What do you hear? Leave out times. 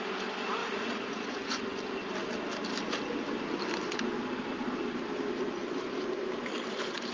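A steady background hum with scattered short crackles of dry leaves, stirred as a baby macaque scrambles through them and onto a root.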